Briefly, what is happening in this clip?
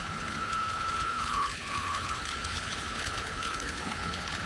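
Märklin H0 model train running on the layout: a steady high electric-motor whine with the wheels clicking over the track.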